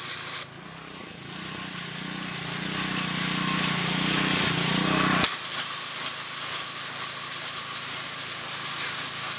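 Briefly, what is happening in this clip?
High-pressure water jet hissing as it blasts a fossil rock.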